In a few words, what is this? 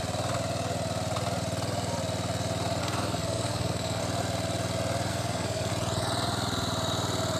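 power tiller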